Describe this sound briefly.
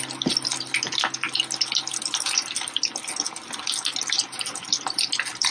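Gram-flour-battered fish pakoras deep-frying in hot oil: a dense, steady sizzle with irregular crackles and pops from the bubbling oil.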